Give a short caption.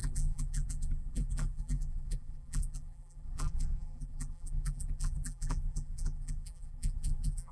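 Typing on a laptop keyboard: a continuous stream of quick key clicks at an uneven pace, broken by a few short pauses.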